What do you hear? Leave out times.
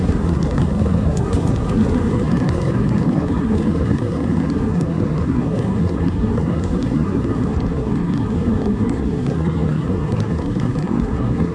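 Airbus A320 with CFM56-5A3 engines on its landing rollout just after touchdown, heard from the cabin over the wing.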